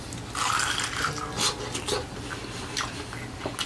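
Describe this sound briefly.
Crunching and chewing of homemade fried chicken, the crisp breaded skin of a drumstick.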